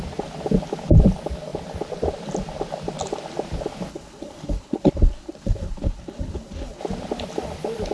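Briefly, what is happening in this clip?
Muffled underwater sound picked up by a submerged camera in a fish pond: a low rumble broken by many irregular soft knocks and thumps.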